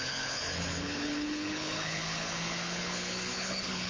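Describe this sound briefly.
Porsche 911 GT3 Cup race car's flat-six engine, heard from inside the cockpit, driven hard on a lap.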